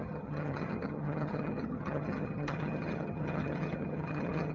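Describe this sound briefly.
Welger AP 53 small square baler running off a Fordson Dexta tractor's PTO as it takes in straw, with a steady mechanical clatter of its moving parts over the tractor engine.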